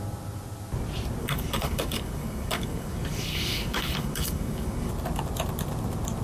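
Typing on a laptop keyboard: soft, irregular keystrokes in scattered runs with short pauses, starting about a second in, over a low room hum.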